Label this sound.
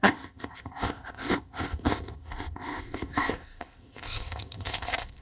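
plastic packaging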